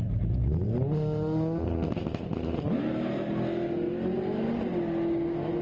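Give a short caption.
Turbocharged Mitsubishi Galant VR-4 four-cylinder engine at a drag-strip launch.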